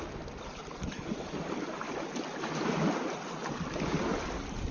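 Steady wind noise outdoors: an even hiss with an uneven low rumble of wind on the microphone.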